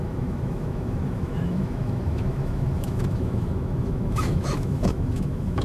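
Car driving along a road: a steady low rumble of tyres and engine, with a few brief knocks and rattles in the second half.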